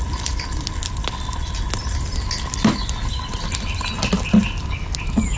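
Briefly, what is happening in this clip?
Small metal cooking utensils in a miniature kitchen: a spoon stirring and clinking against a tiny metal pot and bowls, with a few sharp knocks, over a steady low hum. Short runs of high chirps come now and then.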